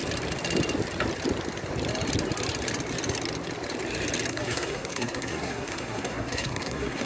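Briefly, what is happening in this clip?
Wind rumbling steadily on a phone microphone carried on a moving bicycle.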